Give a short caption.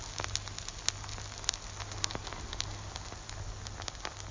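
Apple crumble fresh out of the oven, sizzling and crackling: a soft hiss full of fine pops and clicks over a low steady hum, slowly dying away.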